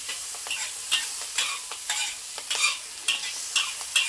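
Metal wok spatula scraping and tossing chives, tofu and dried shrimp in a hot wok over a steady sizzle, about two strokes a second. This is a fast, high-heat stir-fry of the chives.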